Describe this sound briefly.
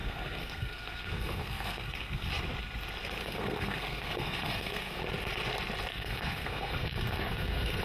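Isuzu D-Max pickup driving over loose gravel: tyres crunching and popping stones, over the low rumble of its 1.9-litre four-cylinder common-rail diesel.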